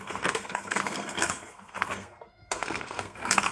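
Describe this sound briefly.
A wooden spatula stirring and tossing creamy fusilli in a frying pan: a dense clatter of small clicks and scrapes in several spells.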